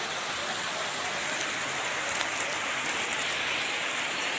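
Heavy rain falling steadily on a flooded market street, an even hiss of rain on water and hard surfaces.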